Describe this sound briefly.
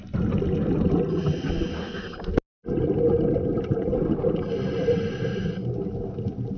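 Scuba diver breathing through a regulator underwater.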